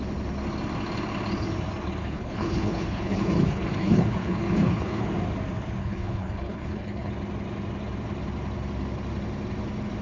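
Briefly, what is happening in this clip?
Caterpillar C13 ACERT inline-six diesel of a 2009 NABI 40-SFW transit bus, heard from inside the cabin at the rear, running steadily at an unchanging pitch with the radiator fans off.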